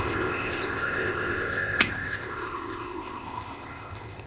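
Water running through the carving bench's feed lines while an electric machine motor winds down, its whine slowly falling in pitch and the whole sound fading. A single click comes about two seconds in.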